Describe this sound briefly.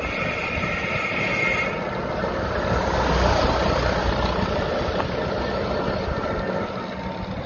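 Steady engine and road noise of a moving vehicle, heard from on board.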